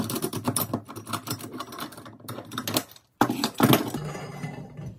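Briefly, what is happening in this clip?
Metal parts of a chainsaw mill handled and bolted together by hand: dense runs of clicking, clinking and rattling from steel tubes, brackets, nuts and bolts, broken by a few short pauses.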